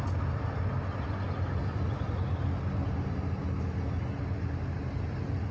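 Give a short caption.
Steady low engine rumble with a faint hum in it.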